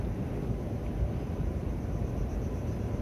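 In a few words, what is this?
rumble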